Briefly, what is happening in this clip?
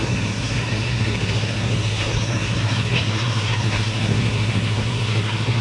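Steady low mechanical hum, even and unchanging.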